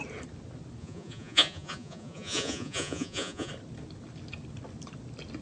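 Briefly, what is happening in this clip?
A person eating a mouthful of sautéed sardines and sweet potato leaves.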